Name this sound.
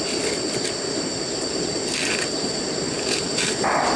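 corn scraping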